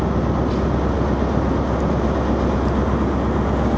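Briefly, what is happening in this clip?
Diesel engine of a standing InterCity 125 (HST) Class 43 power car running steadily, a constant low hum under a hissing rumble.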